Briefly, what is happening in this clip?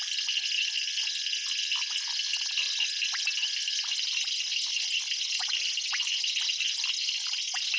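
Night chorus of insects and frogs: a dense, steady high-pitched trilling, broken by many short clicking calls.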